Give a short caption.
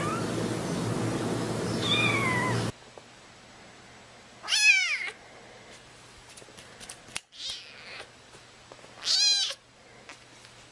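Kitten meowing: two faint mews over a steady hiss.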